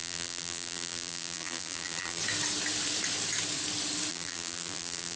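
Tomato and pineapple masala frying in oil in a non-stick wok: a steady sizzle with scattered pops and crackles, over a faint steady low hum.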